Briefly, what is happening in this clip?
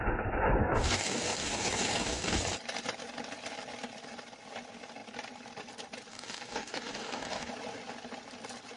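Motor-driven cast-metal meat grinder running and grinding small round candies to powder: a continuous mechanical rattle with crunching. It shifts between louder and quieter stretches at several abrupt changes.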